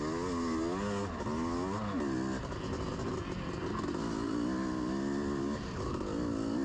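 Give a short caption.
1986 Honda CR500's two-stroke single-cylinder engine being ridden hard, its pitch climbing and dropping again and again as the throttle is opened and closed.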